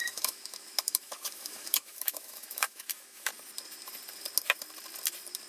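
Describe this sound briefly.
Small metal screws being undone with a hand screwdriver from a connector strip: scattered sharp metallic clicks and ticks as the screwdriver and loose screws knock about.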